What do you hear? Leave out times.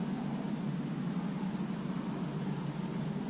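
Wind buffeting the microphone.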